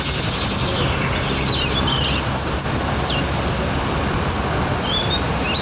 Rab, park, San Marino
birds in park and some noise
Primorsko-Goranska županija, Hrvatska